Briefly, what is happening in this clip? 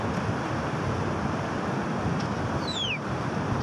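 Mountain stream rushing over boulders, a steady loud rush of white water. Four short high whistles, each falling in pitch, sound over it at intervals.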